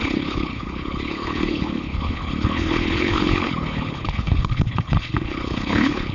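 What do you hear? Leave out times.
Off-road dirt bike engine revving up and down as it is ridden hard over a rough trail, with frequent sharp knocks and clatter as the bike hits bumps and ruts.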